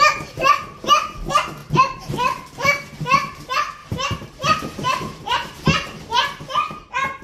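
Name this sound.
child voice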